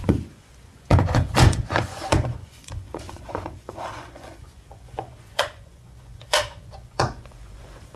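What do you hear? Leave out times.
Handling knocks, thunks and clicks from a Philips HD9329 electric kettle and its plastic power base being turned over, moved and set down. They come in three clusters.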